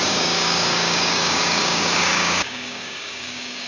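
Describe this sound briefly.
A power tool runs in three bursts.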